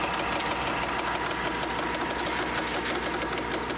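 Placer-mining wash plant running steadily: a fast, even mechanical rattle over a steady hum.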